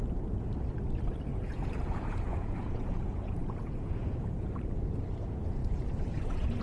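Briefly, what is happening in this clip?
Small waves lapping and washing in over wet sand at the shoreline, coming as several soft splashing swells over a steady low rumble.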